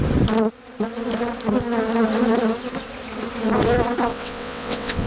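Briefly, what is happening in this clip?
A dense swarm of honeybees buzzing around an opened hive, a steady droning hum with bees passing close by. A few sharp knocks come through the hum.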